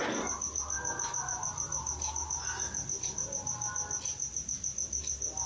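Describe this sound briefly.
A cricket chirping in a fast, even, high-pitched pulse throughout.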